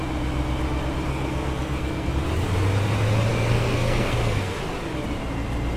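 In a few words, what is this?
car engine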